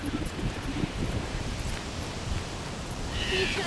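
Wind rumbling on a handheld camera's microphone outdoors, with faint voices in the background. A brief high-pitched sound comes near the end.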